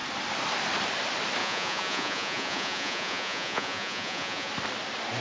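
Stream water rushing steadily at a rope-tied trail crossing, a constant even rush, with a brief sharp knock right at the start.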